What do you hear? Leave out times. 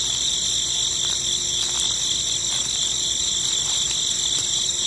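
Steady high-pitched insect trill.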